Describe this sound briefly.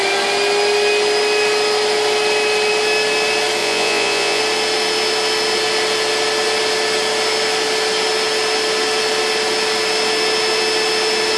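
A steady machine hum of several even tones.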